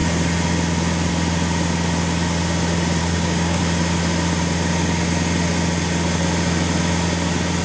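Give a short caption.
Flight noise inside the cabin of a small propeller plane: the engine and propeller run with a steady low drone over an even rush of air.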